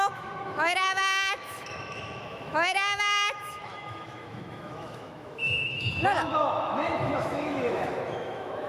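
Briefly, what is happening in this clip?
A handball bouncing on a wooden sports-hall floor amid repeated shouting from players and spectators, echoing in the large hall.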